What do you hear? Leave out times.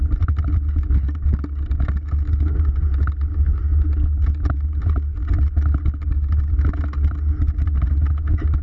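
Wind buffeting an action camera's microphone as a mountain bike descends a rough dirt trail at speed, with a steady low rumble and a continual clatter of knocks and rattles from the bike over the bumpy ground.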